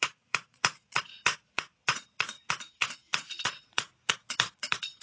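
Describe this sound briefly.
Hand hammer striking a red-hot steel bar on an anvil, forging it out, with sharp ringing blows.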